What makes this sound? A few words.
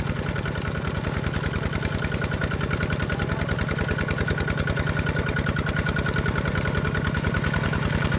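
tractor engine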